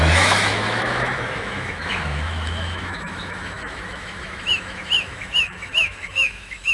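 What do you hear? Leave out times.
A car drives past close by.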